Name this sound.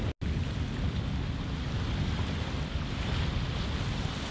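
amphibious vehicle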